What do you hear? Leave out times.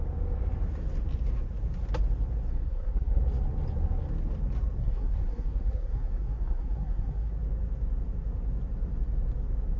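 Car engine and tyre rumble heard inside the cabin while driving, a steady low drone with a few light clicks.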